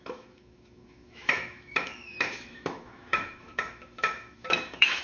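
A wooden board used as a baton knocking on the spine of a Mora knife, driving the blade through a wooden spoon blank to split off waste wood. One knock comes about half a second in, then about ten sharp knocks at roughly two a second, each with a short ring.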